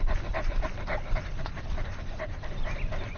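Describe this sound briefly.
A dog panting rapidly and steadily close to the microphone, with a low rumble underneath.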